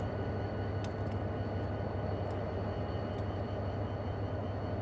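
EMD GP38-3 and GP40 diesel-electric locomotives running, a steady low engine drone with a thin high whine over it. A few sharp metallic clicks come about a second in, again near the middle, and once more a little later.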